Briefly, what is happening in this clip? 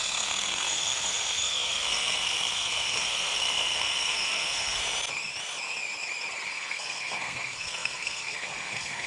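Cordless battery-powered mini chainsaw running with a high whine, its pitch sagging as the chain bites into a rotten log.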